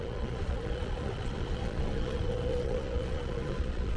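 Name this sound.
escalator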